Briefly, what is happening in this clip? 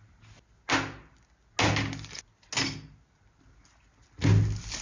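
Handling noise: a few scattered thunks and knocks.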